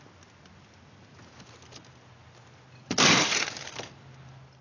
Valici, Rjecina river, Walking on ice
Walking and braking ice - frozen Rjecina river.